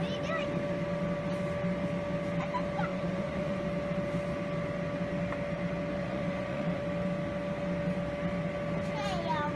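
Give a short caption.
Electric inflation blower of a bounce house running with a steady, even hum. A young child's short, high vocal sounds come in a few times over it.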